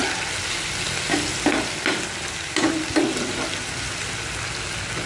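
Chopped onion and tomato sizzling in hot oil in a nonstick kadai, with a steady hiss. A metal spatula stirring them scrapes and taps against the pan several times.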